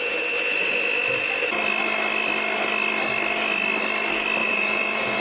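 Electric hand mixer running steadily, its beaters whipping liquid whipping cream with sugar in a glass bowl. The motor's whine shifts to a different tone about two seconds in.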